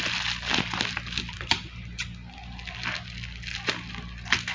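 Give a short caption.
Plastic bubble wrap crinkling and crackling in irregular sharp clicks as it is cut with kitchen scissors and pulled open by hand.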